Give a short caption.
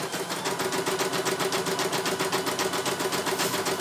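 CNY E900 computerized embroidery machine stitching, its needle working in a fast, steady rhythm while the hoop carriage moves the fabric. The motor eases off briefly a few times and picks up again.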